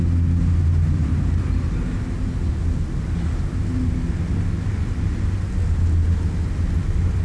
Berlin: Vermessungspunkt Friedel- / Pflügerstraße - Klangvermessung Kreuzkölln ::: 02.12.2010 ::: 19:35
Berlin, Germany, 2 December 2010, 19:35